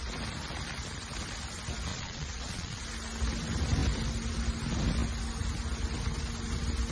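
Wind buffeting the microphone with a rumble, over a pickup truck's engine running steadily with a faint even hum; the rumble grows louder about three and a half seconds in.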